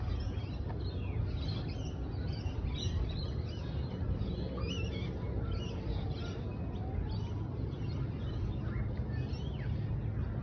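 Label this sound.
bird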